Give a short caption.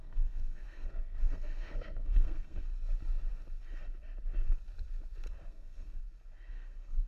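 Skis hissing and scraping over soft snow on a downhill run, with wind buffeting the camera's microphone as a deep rumble.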